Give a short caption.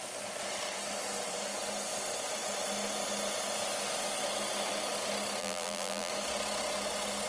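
Planetary abrasive belt polishing machine running, its belt grinding and buffing a bent brass faucet spout as it is worked through the head by hand. The sound is a steady, loud abrasive hiss over a constant machine hum.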